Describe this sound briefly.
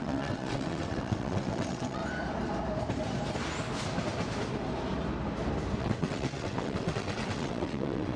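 A train rolling past: the continuous rumble of railcar wheels on the rails, with clacking over the rail joints.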